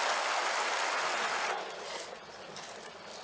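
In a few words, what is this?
tennis rally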